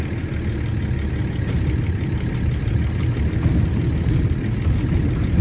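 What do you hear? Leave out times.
Mercedes-Benz O-400RSD bus chassis's diesel engine running steadily at idle.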